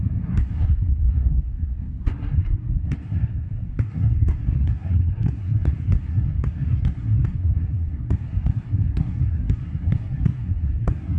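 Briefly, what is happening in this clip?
Daytime fireworks display: dozens of sharp bangs from aerial shells bursting in quick succession over a continuous low rumble.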